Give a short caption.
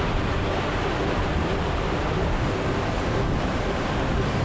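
Gljúfrafoss waterfall and the stream running from it through the gorge: a steady, even rushing of falling water.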